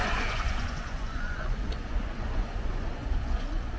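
Steady outdoor background noise with a low rumble and a soft hiss, and no clear single sound standing out.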